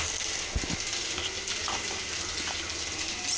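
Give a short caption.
Steel spatula stirring and mashing spiced boiled potato in a hot frying pan: soft scraping and a few knocks against the pan over a faint sizzle.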